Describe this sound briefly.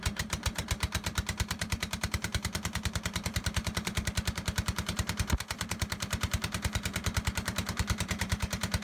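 Lister LR1 single-cylinder air-cooled diesel catching on a cold start.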